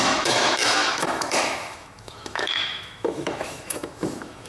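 Hammer blows on a steel flat pry bar, a few sharp strikes about 0.4 s apart, driving it behind a painted baseboard. Then the bar levers the trim loose with small cracks and clicks and one short metallic ping.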